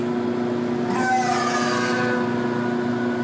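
The vacuum pump of an A/C recovery-recharge station (CoolTech 34788) running steadily, pulling a vacuum on a car's freshly sealed A/C system to boil off moisture. It is a steady hum, with a brief hiss swelling up about a second in and fading.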